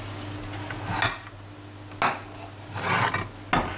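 Ceramic plates clinking as they are handled: three sharp clinks, about a second in, a second later, and near the end, with a brief rustle just before the last one.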